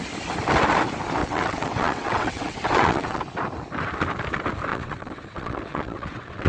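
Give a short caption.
A freight train of tank wagons behind an electric locomotive passing close by at speed.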